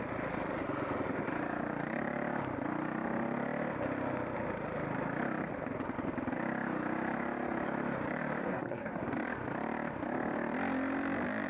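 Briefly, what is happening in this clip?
Dirt bike engine running as the bike rides rocky single track, the throttle opening and closing so the engine note rises and falls, with frequent knocks and rattles from the bike over rough ground.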